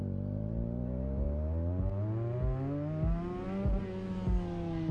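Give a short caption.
A motorcycle engine accelerating.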